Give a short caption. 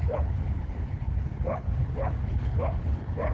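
An animal yapping.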